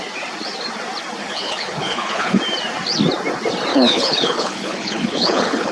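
Birds chirping and whistling in short, scattered calls over a faint outdoor hiss, with a louder, lower call just after three and a half seconds in.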